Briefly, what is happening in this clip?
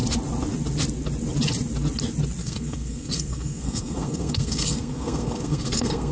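X-Acto craft knife blade cutting through sticker paper on a plastic cutting board: faint scratchy ticks and scrapes.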